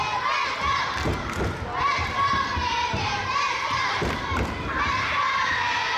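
Crowd of children shouting and cheering at a basketball game, with repeated dull thuds underneath.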